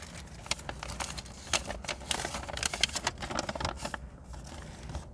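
Crinkling and rustling of a white pharmacy bag being opened by hand and a folded paper sheet pulled out, in quick irregular crackles that die down about four seconds in.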